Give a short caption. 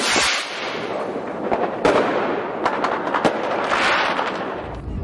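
Fireworks going off.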